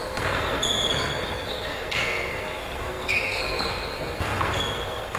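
Basketball bouncing on a court, with several short high-pitched sneaker squeaks on the gym floor.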